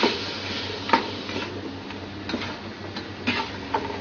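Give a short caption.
A spatula stirring diced potatoes, carrots and peas in a cooking pot, with irregular scrapes and knocks against the pot, over a faint sizzle of the vegetables frying in oil.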